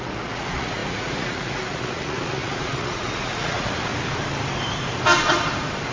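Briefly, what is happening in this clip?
Street traffic of motorbikes and cars driving past in a steady rumble.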